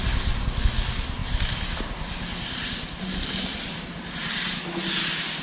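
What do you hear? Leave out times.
Wide brush scrubbing cement-based waterproofing coating onto a rough masonry tank wall in quick, repeated strokes.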